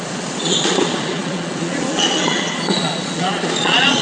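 Players' voices calling out across an open-air cricket court, with a few sharp knocks of the ball in play. The loudest knock comes nearly three seconds in.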